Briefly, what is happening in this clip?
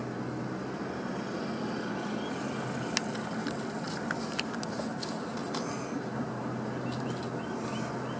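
Steady road noise inside a moving car's cabin.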